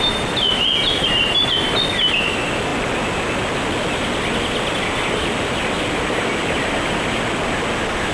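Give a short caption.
Birds chirping and calling over a steady outdoor background noise.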